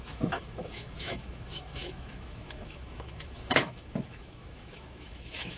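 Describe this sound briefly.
A small knife cutting and notching a fresh green banana-leaf midrib on a wooden table: a string of irregular short, crisp cuts and snaps, with the stalk knocked against the boards now and then.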